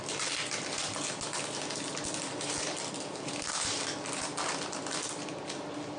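Foil wrapper of a Pokémon trading-card booster pack crinkling and crackling as it is torn open and handled. There is an irregular run of crackles and rustles.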